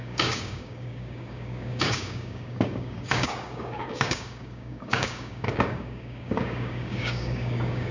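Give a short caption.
Pieces of thin wooden board knocking and clacking on a wooden workbench as they are handled and fitted together: about twenty sharp, irregularly spaced knocks, over a steady low hum.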